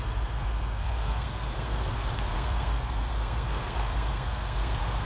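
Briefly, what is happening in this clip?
Car driving on a wet road: steady tyre and road noise with a heavy low wind rumble.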